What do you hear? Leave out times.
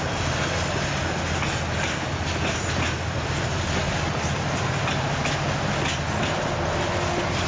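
Freight train of covered hopper cars rolling past close by.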